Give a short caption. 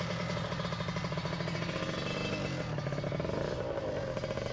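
Kawasaki Ninja R's 150 cc single-cylinder two-stroke engine running on a test run after a major service.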